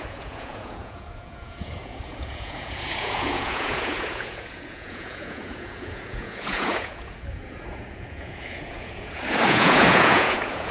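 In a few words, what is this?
waves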